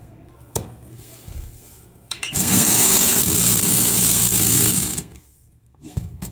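Lego V16 engine and gearbox model driven by its electric motor on 15 volts from a bench power supply: a loud, steady whir of the motor and plastic gears and pistons running fast, starting about two and a half seconds in and cutting off about five seconds in. A few sharp plastic clicks before and after.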